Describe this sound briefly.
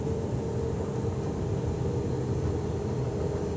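Z2N double-deck electric commuter train standing at the platform, its equipment giving a steady electrical hum and rumble with a few held tones.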